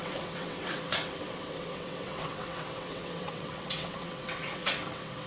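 A few light clicks of a glass bottle being handled and lifted off the table, the sharpest a little over four and a half seconds in, over a steady electrical hum.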